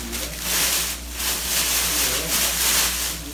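Thin plastic bag rustling and crinkling in several short spells as it is handled and pulled open by hand.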